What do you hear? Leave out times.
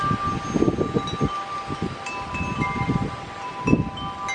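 Wind chimes ringing in gusty wind, several tones struck over and over and ringing on, some notes higher and shorter.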